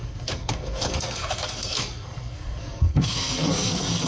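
A few light clicks and taps in the first two seconds, then about a second of steady hissing rustle near the end as a paper towel is pulled off its roll and torn off.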